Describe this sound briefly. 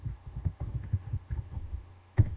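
Typing on a computer keyboard.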